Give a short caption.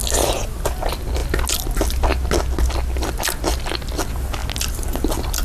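Close-miked chewing and biting of a rice-and-curry meal eaten by hand, with many sharp crunches and wet mouth clicks.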